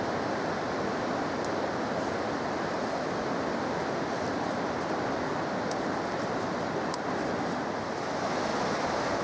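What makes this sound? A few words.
river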